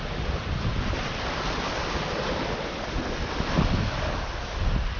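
Small waves breaking and washing up onto a sandy beach, with wind buffeting the microphone as a steady low rumble.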